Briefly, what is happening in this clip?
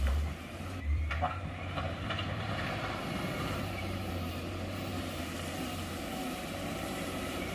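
Heavy earthmoving machinery at work: a deep diesel engine rumble that rises and falls as the engines rev, with a few sharp knocks or clanks.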